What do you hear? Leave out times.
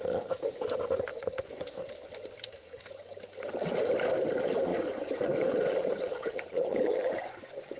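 Muffled underwater rushing and gurgling heard through a submerged camera's housing as swimmers move past.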